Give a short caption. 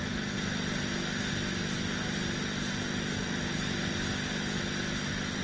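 Air-resistance rowing machine flywheels whirring steadily as two rowers pull hard, a continuous fan-like drone.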